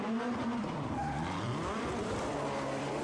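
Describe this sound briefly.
Ford Fiesta rally car's engine revving hard, its pitch rising and falling again and again, while its tyres squeal and skid through drifts and donuts.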